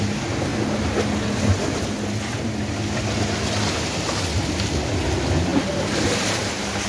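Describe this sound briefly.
Sea waves washing over a rocky shore, with wind buffeting the microphone and a steady low engine hum underneath.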